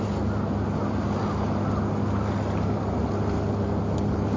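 A steady low motor drone with a constant hum. A second, fainter higher tone joins about three seconds in.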